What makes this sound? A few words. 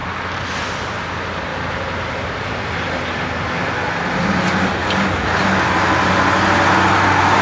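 truck engine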